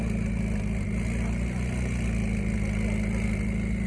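McLaren supercar's twin-turbo V8 idling steadily as the car creeps forward at walking pace.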